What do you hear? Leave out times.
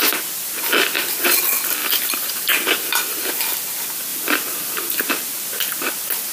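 A person chewing crackers.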